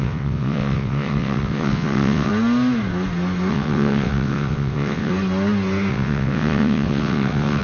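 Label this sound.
snowmobile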